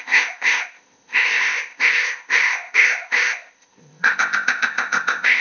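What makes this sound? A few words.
game call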